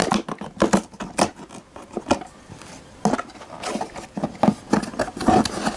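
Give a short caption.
A cardboard toy box being handled and opened, with many short clicks, taps and scrapes of the flaps.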